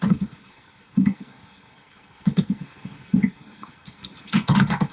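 Computer keyboard typing: short clusters of key clicks with pauses between them, fairly faint.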